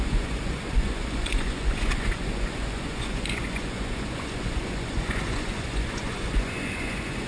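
Shallow river water flowing and lapping right at the microphone, with an uneven low rumble, and a few faint, short, high-pitched ticks about one and a half and three and a half seconds in.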